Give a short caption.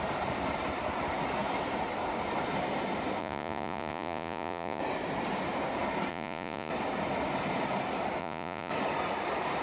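Steam-hauled passenger train led by the three-cylinder LMS Royal Scot class 4-6-0 No. 46100: its coaches clatter past on the rails and the sound fades as the train draws away.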